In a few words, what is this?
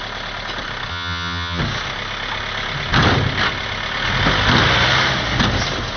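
truck engine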